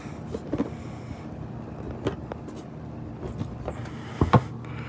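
Cardboard stethoscope box being handled and its lid lifted open: scattered light taps and rustles, with a couple of sharper knocks near the end.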